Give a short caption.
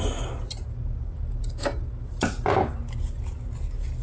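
Scattered light clicks and knocks.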